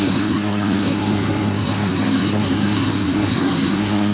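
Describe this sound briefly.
Hydraulic excavator's diesel engine running steadily, a constant low hum that does not change pitch.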